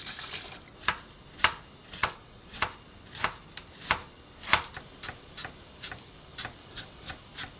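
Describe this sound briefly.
Chef's knife chopping red leaf lettuce on a plastic cutting board.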